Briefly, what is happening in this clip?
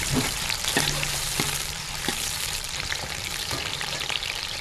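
Sliced onions and whole spices sizzling in hot cooking oil in a steel karahi.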